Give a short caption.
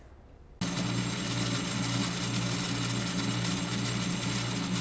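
A small metal lathe running steadily while turning down a metal bushing.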